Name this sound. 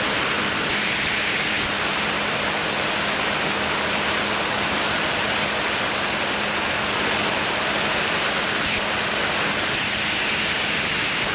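wind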